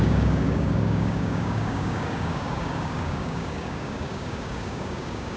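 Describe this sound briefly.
A car passing close by on the street.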